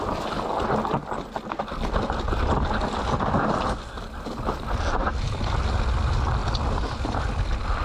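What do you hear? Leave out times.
Wind rushing over the microphone, with a mountain bike's tyres and frame rattling and knocking over rough trail on a fast downhill run.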